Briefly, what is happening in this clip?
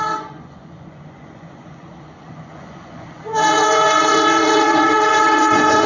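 A passenger train hauled by a KAI diesel locomotive passing close on the adjacent track. A short horn toot comes first.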